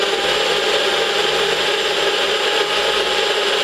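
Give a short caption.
NutriBullet blender motor running steadily, its blade blending ice, blueberries, banana and water into a smoothie. It starts suddenly and keeps an even, high whine throughout.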